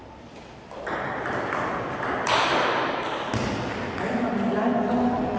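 Table tennis ball being struck with sharp pings during a rally. About half a second in, a loud noisy din rises and lingers in the echoing hall, with a voice near the end as the point finishes.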